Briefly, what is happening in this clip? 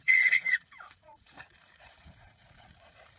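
A baby shrieking with laughter.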